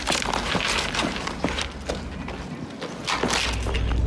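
Footsteps on pavement mixed with small clicks and knocks of things being handled, busier at the start and again near the end.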